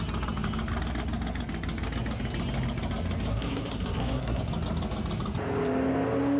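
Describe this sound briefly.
Rat-rod pickup's engine running loudly as it rolls slowly past.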